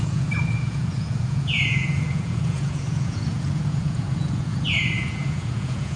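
A bird calling twice, each a short falling note about three seconds apart, over a faint low steady hum of outdoor ambience.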